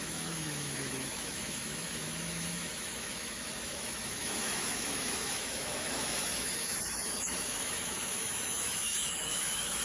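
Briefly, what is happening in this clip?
Electric high-pressure car-wash pump running steadily, its motor and pump humming under the hiss of the water jet spraying.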